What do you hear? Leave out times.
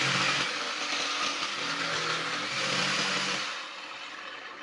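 Electric jigsaw mounted under a saw table, running and cutting through a wooden plank.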